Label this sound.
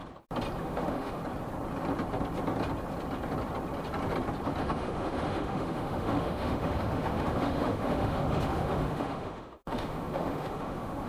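background noise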